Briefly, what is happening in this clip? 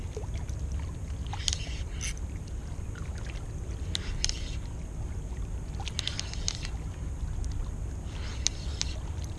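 Shoreline ambience.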